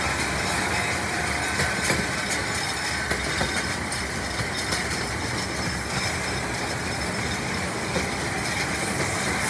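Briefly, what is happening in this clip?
Rumble and clatter of a ride train pulled by a Shay geared steam locomotive, heard from an open car.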